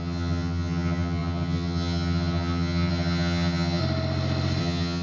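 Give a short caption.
Challenger armoured repair and recovery vehicle's V12 diesel engine running with a steady low drone.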